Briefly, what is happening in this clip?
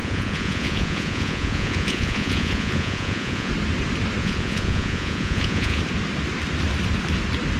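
Backpacking canister stove burner running steadily under a pot of cooking noodles, an even hiss with a few faint ticks.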